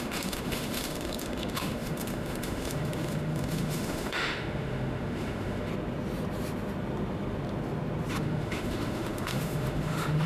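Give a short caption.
Clear plastic wrapping crinkling and rustling as it is worked off a wood-and-steel wristwatch in its box.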